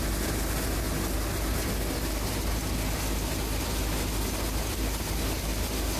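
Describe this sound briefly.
Tractor diesel engine running steadily under load while pulling a hydraulic opener implement, a constant low hum.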